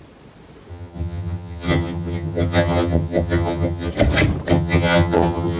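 Aluminium cylinder head of a Fiat 126 BIS two-cylinder engine being worked down over the cylinder studs onto its gasket: irregular metal scraping and rubbing with small knocks, starting about half a second in, with one sharper knock near the end.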